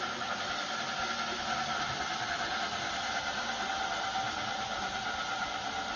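A machine running with a steady, even hum.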